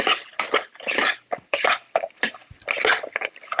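Metal tongs tossing freshly fried, crisp French fries in a bowl: a string of short crunchy scrapes and rustles, about two or three a second.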